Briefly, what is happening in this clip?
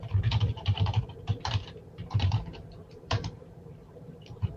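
Typing on a computer keyboard: quick, irregular key clicks in short bursts.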